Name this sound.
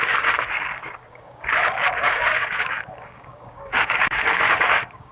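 plastic wrapper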